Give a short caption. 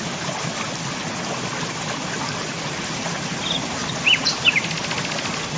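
Birds chirping over a steady hiss.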